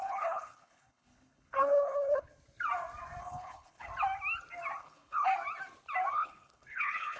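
Beagles baying on a rabbit's track: a string of about seven drawn-out bawls, each under a second, with short gaps between them. This is hounds giving tongue as they run the scent line.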